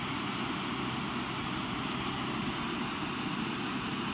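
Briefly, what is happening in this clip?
JCB backhoe loader's diesel engine running steadily as the rear backhoe arm digs.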